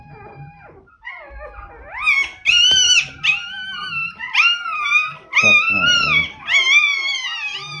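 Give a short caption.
Newborn German Shorthaired Pointer puppy crying as its tail is docked.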